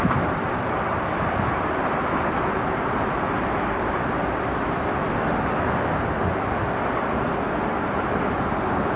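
A Soviet-built E-series metro train approaching slowly on open surface track: a steady, even running noise, with road traffic in the background.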